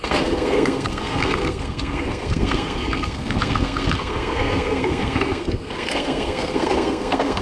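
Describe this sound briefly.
A bicycle rolling fast over rough ground, with tyre rumble, rattling knocks from the bike and wind noise on the microphone, interrupted by a few brief lulls.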